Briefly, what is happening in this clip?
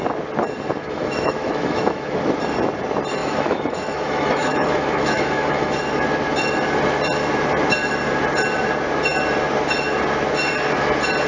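Diesel locomotive engine running steadily as the locomotive rolls slowly past at close range.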